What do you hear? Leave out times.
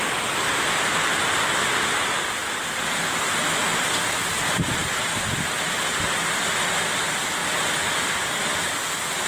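Heavy rain driven by strong, gusting wind: a loud, steady rushing noise.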